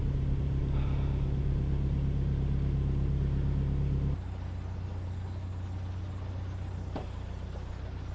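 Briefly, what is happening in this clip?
Narrowboat diesel engine running steadily with a low, even hum.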